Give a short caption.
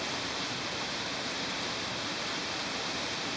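Underground stream pouring down a cascade in a cave passage, a loud, steady, unbroken rush of water.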